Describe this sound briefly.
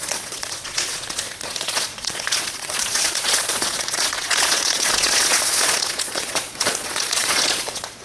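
Foil-lined plastic bread packet crinkling and tearing as hands handle it and pull it open.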